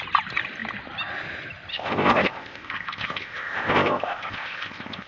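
Water sloshing and splashing as a fishing net full of live fish is gathered in shallow water, with fish flapping in the mesh in irregular splashes every second or two.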